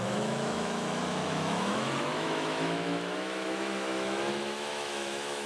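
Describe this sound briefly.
Two pulling-vehicle engines at full throttle in turn.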